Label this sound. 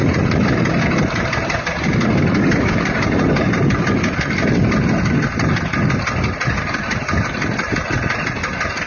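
tractor engine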